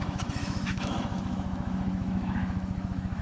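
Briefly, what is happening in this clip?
An engine running steadily.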